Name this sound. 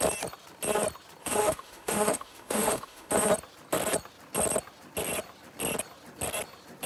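paper cup machine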